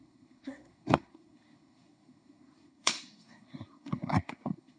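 A few sharp clicks and knocks: one about a second in, a louder one about three seconds in, then a quick cluster near the end, over a faint steady hum.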